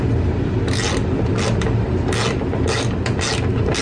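Ratchet wrench tightening a nut down over a lock washer onto a roof-rail bolt through the van roof: short rasping ratchet strokes, roughly two a second, over a steady low hum.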